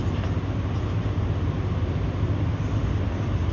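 Marker pen squeaking on a whiteboard in a few short strokes as numbers and a clock hand are drawn, over a steady low hum.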